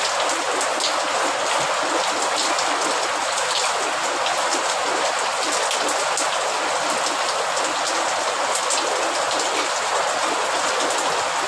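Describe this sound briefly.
Steady rain falling: an even hiss with scattered sharp ticks of drops landing.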